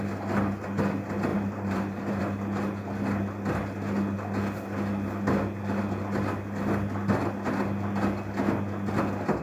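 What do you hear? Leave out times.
Daewoo front-loading washing machine mid-wash: the drum turns the wet laundry with water sloshing and splashing over a steady low hum.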